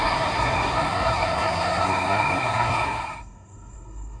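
A loud, steady mechanical drone, engine-like, with several steady tones over a pulsing low rumble, cutting off abruptly about three and a half seconds in and leaving a faint background.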